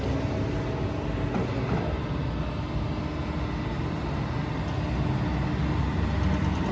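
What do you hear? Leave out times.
Yanmar YB451U mini excavator's four-cylinder diesel engine running steadily, with a whine that comes and goes in stretches as the boom and bucket are worked.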